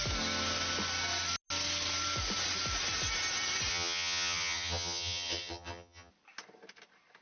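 Angle grinder grinding a 1095/15N20 damascus steel billet held in a bench vise: a steady high whine with grinding hiss. The grinder spins down about four and a half seconds in, leaving a few faint clicks of the piece being handled in the vise.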